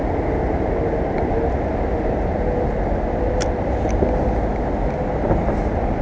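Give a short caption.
Steady low rumble of road traffic on the bridge overhead.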